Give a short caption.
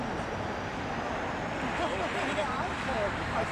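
Steady loud roar of engine noise: the jet engines of a taxiing Airbus A380 blended with road traffic.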